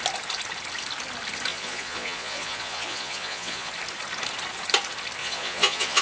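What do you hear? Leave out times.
Steady trickling, running water.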